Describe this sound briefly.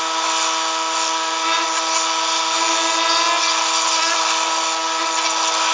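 Pressure washer running with a surface cleaner on concrete: a steady machine whine with the hiss of water spraying under the cleaner's hood.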